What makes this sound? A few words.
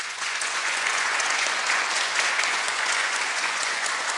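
applause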